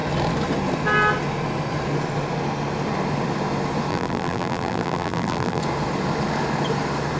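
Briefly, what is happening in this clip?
Steady traffic and engine noise heard from inside a car creeping through slow, crowded street traffic.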